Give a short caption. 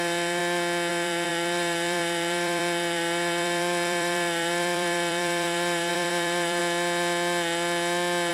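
Model two-stroke glow engine turning a propeller at full throttle, a steady high-pitched buzz at about 10,000 rpm on a genuine OS #8 glow plug.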